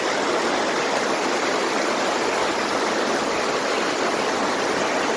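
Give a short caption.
Steady rush of a rocky river's flowing water, an even hiss with no breaks.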